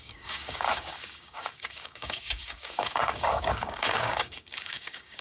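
Paper and card rustling and sliding under the hands as a handmade paper journal's pages are turned and a card is drawn out of a page pocket, with a few small taps; busiest about two and a half to four seconds in.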